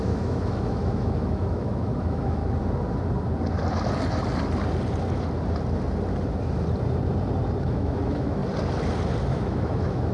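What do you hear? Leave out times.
Low, steady drone of a passing ship's engines, mixed with wind buffeting the microphone and the wash of water. The wind rises in brief gusts a few times.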